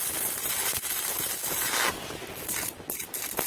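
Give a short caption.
Electric arc welding of a square steel-tube bracket.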